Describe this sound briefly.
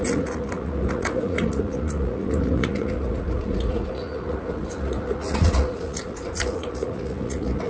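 A guinea pig biting and chewing a slice of tomato: faint, irregular little clicks and crunches, over a faint steady hum.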